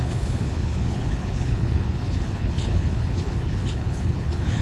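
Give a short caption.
Steady low outdoor rumble.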